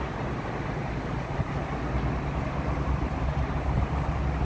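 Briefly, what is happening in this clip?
Continuous road traffic noise from a jammed city street and expressway, with a steady low hum of engines, heard from high above.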